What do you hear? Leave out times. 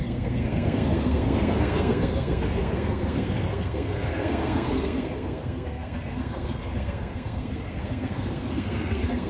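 Union Pacific mixed freight train's cars (covered hoppers, boxcars, gondolas and tank cars) rolling past close by.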